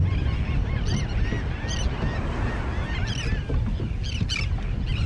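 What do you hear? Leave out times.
A flock of birds calling over one another in many short, overlapping cries, above a steady low rumble.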